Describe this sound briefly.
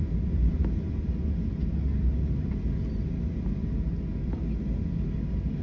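Steady low rumble inside the cabin of a Boeing 737-800 rolling along the runway after landing: engine and wheel noise carried through the fuselage.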